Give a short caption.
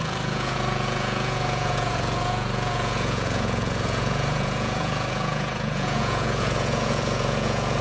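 Remote-controlled four-wheeled lawn mower's small petrol engine running steadily as the mower cuts through grass and brush.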